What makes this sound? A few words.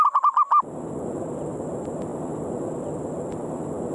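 zebra dove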